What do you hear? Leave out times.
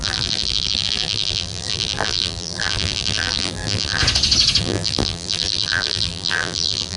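A chorus of boreal digging frogs (Korean narrow-mouthed toads, Kaloula borealis) calling, many short calls repeating and overlapping densely.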